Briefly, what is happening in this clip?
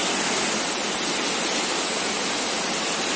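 Airflow of wingsuit freefall: steady, loud wind rushing over the camera, with faint wavering whistles now and then.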